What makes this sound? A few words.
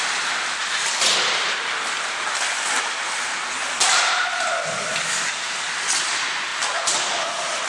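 hockey puck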